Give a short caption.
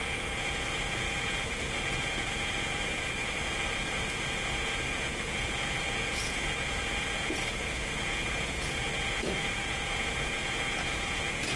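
Steady machine hum with several held tones, under a few light clicks and taps of small tools and parts being handled.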